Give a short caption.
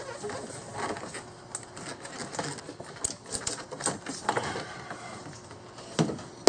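Hand tools working on bolts.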